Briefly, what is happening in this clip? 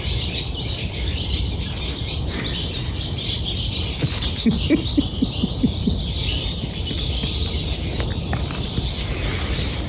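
Wild birds singing, a steady background chorus of chirps.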